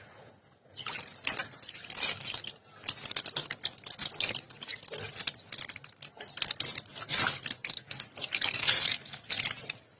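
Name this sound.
water splashing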